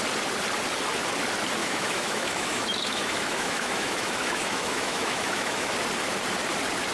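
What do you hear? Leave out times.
Shallow rocky stream flowing, a steady rush of water.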